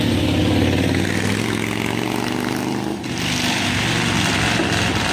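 Street traffic: a motor vehicle's engine running with a steady low hum, and a second vehicle passing with a rush of noise from about two and a half seconds in to near the end.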